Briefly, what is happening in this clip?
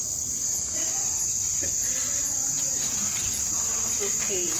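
Crickets chirping in a steady, high-pitched night chorus that does not let up.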